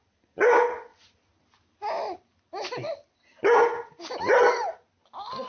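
A baby laughing hard in short repeated bursts, mixed with a dog barking.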